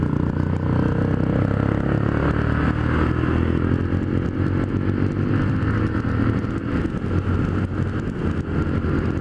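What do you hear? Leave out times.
A Honda CG 150 Fan's single-cylinder four-stroke engine running under way, heard from on board the bike. Its pitch rises and falls with the throttle, over a steady rush of wind noise.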